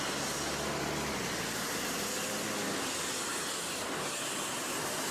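Street traffic noise, with a double-decker bus's engine running as it drives past: a steady hiss with a low engine hum during the first second or so.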